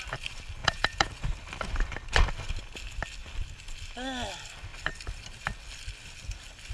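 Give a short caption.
Bicycle riding over dry leaves and pine needles: the tyres keep up a steady crackle, and the bike rattles with many irregular clicks and knocks over uneven ground.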